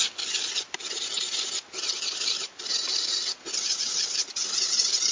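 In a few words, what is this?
knife sharpening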